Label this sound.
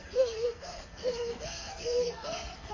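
child laughter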